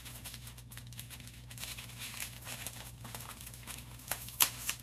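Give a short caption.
Plastic packaging crinkling and crackling as a Blu-ray case is handled and unwrapped.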